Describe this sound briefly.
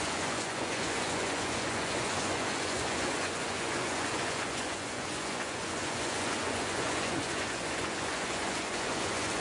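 Heavy rain falling steadily on trees and ground, with a stream of runoff pouring off a roof edge close by.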